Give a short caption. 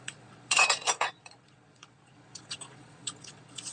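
Eating at a table: chewing and small scattered clicks and clinks of a spoon against a plate, over a steady low hum.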